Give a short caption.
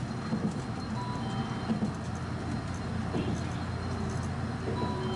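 Electric train heard from the driver's cab: a steady running rumble and motor hum.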